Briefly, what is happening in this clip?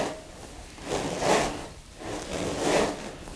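Smovey swing rings, hollow plastic rings with steel balls inside, swung around the body.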